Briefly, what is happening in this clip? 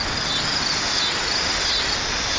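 Summer field insects: a steady high-pitched buzz with rapid pulsing chirps over it.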